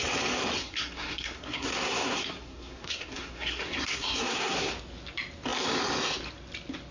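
Close-up slurping of spicy cold bibim noodles, four long slurps in a row.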